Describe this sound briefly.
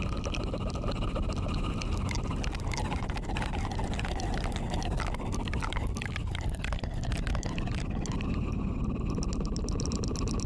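ASMR 'helicopter' trigger: a loud, steady, low rumble with a fast flutter in it, like a helicopter's rotor, made close up for sleep and relaxation.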